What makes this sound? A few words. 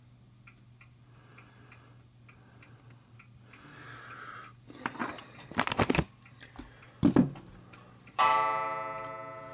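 clock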